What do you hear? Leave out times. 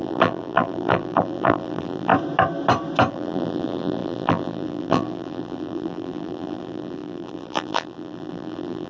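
A deck of tarot cards being shuffled by hand.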